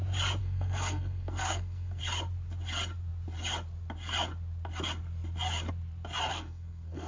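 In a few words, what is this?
wood rasping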